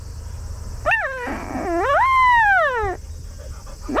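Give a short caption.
Four-day-old field-type Labrador Retriever puppy crying for its mother.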